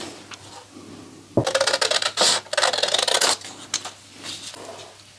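Scissors cutting through a sheet of patterned paper: a run of quick, crisp snips for about two seconds, starting about one and a half seconds in, with faint paper rustling and small taps around it.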